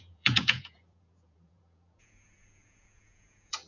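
A few quick computer keyboard keystrokes about half a second in. Later there is a faint steady high whine for about a second and a half, then a single click near the end.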